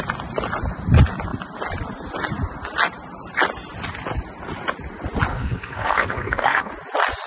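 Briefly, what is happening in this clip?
Footsteps and rustling as someone pushes through tall dry weeds and brush, over a steady high insect chorus.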